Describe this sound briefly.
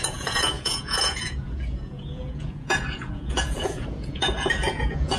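Cutlery and dishes clinking as people eat: many quick, sharp clinks of spoons against bowls and glass, scattered irregularly.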